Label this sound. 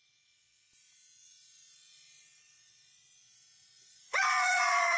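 scream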